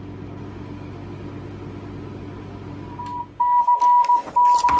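A faint steady low hum, then about three and a half seconds in, the Retevis MA1 mobile transceiver gives two loud steady beeps of about a second each as keys are pressed on its keypad microphone. There is a sharp click near the end.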